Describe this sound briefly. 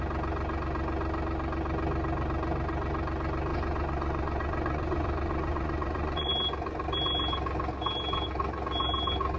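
Farm tractor engine running steadily.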